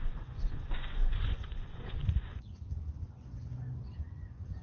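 A horse walking on a sand arena: soft, irregular hoofbeats over a steady low rumble, fainter in the second half.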